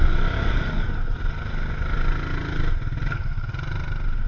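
ATV engine running at low revs, its note stepping up and down a few times, with a steady high whine over it.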